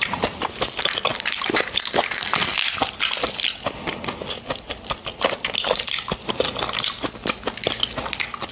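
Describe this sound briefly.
Close-miked sounds of peeling and eating raw shrimp: a steady run of small clicks and wet chewing.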